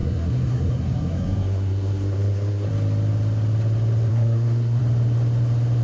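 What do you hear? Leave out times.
Isuzu Trooper with a bad transmission, heard from inside the cabin while driving: a loud, low, steady drone with a stack of overtones.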